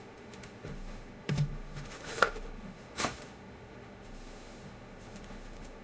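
Foil trading-card pack being handled: a few sharp crinkles and knocks of the wrapper, the pack being laid down and picked up. They come between about one and three seconds in.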